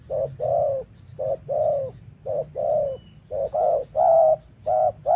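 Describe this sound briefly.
Spotted dove cooing.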